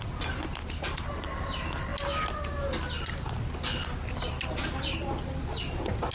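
Metal spoon clicking and scraping in a ceramic bowl, with close chewing and lip smacks. Behind it, birds chirp repeatedly and a chicken clucks.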